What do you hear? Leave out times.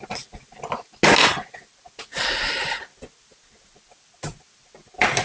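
Kitchen handling sounds around a plastic salad spinner: a few sharp knocks and thuds.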